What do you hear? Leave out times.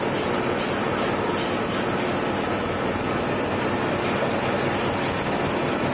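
Small engine-driven grinding mill for rice husks and corncobs running at full speed while material is hand-fed into its hopper: a loud, steady mechanical din.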